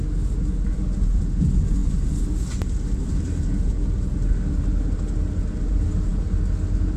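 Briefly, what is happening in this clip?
Road and engine noise inside a moving car's cabin: a steady low rumble.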